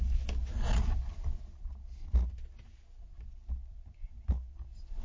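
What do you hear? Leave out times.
Wind buffeting the microphone as a low, uneven rumble, with several sharp clicks and knocks from people shifting and handling gear inside a wooden box blind.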